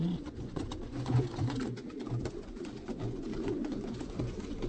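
Domestic pigeons cooing, a low rolling coo repeated over and over by several birds.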